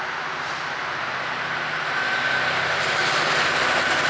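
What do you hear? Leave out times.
VIA Rail passenger train approaching and passing.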